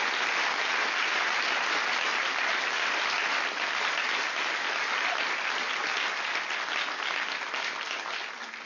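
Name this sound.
audience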